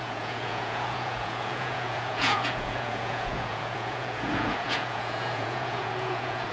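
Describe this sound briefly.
Steady background hiss with a constant low hum.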